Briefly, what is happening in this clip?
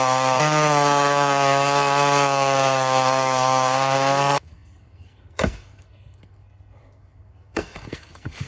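Two-stroke chainsaw with a freshly hand-filed chain running at full throttle through a log.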